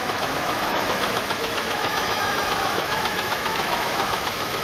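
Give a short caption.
Steam shrink-sleeve labelling tunnel running: a steady steam hiss over the fast, even rattle of its conveyor and machinery.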